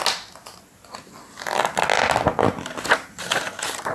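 A page of a hardcover picture book being turned by hand, the paper rustling: a short rustle at first, then a longer, louder one about two seconds in.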